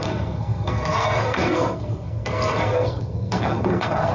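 Metal spoon stirring and scraping through soft cooked mango pieces in sugar syrup in a nonstick pan, in several strokes, with a sharp clink of the spoon against the pan about one and a half seconds in.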